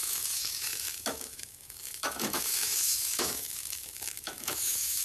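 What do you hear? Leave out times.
Wood fire crackling, with irregular sharp snaps over a steady sizzling hiss.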